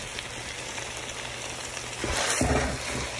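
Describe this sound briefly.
Spatula stirring French-style green beans and shredded cheese through a thick white sauce in a pan.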